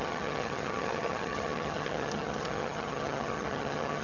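Scania K320UB city bus idling while stationary, heard inside the cabin: a steady engine and ventilation drone with a faint steady whine and a few faint ticks.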